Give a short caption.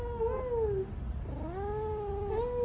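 Tabby-and-white domestic cat meowing softly in long, drawn-out calls: two that rise and fall in pitch.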